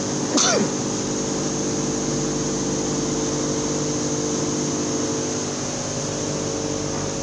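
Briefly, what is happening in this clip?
Grain-mill machinery running: a steady hum made of several fixed tones, with a faint hiss above.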